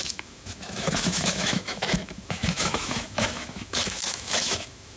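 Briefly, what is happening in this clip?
Honeycomb kraft-paper packing wrap crinkling and tearing as it is handled and pulled out of a cardboard box.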